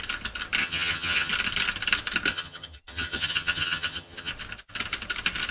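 Fast continuous typing on an E-Element Z88 budget mechanical keyboard with Outemu switches and double-shot keycaps: a dense run of key clacks that cuts out for an instant twice.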